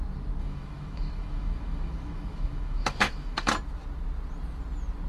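A steady low hum with four quick sharp clicks in two close pairs about three seconds in, from small diecast toy car parts being handled and tapped together.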